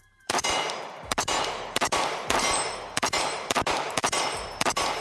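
Glock 45 Gen 5 9mm pistol fired in a steady string of about a dozen shots, two to three a second, starting under half a second in. Each shot is followed by a ringing clang of the round hitting a steel target.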